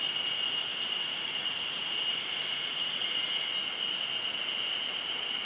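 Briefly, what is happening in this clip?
Steady, unbroken high-pitched trilling of insects, with no pauses and only slight wavering in pitch.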